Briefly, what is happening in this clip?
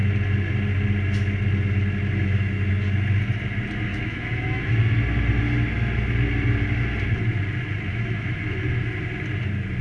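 Fendt 724 Vario tractor's six-cylinder diesel engine running steadily, heard from inside the cab while working a six-furrow reversible plough.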